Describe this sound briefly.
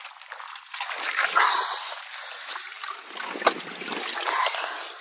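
Icy water in a metal stock tank sloshing, trickling and splashing as a gloved hand breaks and lifts out slabs of surface ice, with a few sharp knocks of ice.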